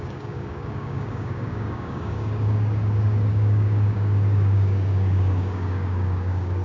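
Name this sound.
motor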